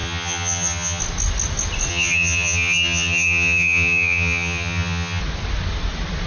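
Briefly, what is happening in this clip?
Songbirds singing.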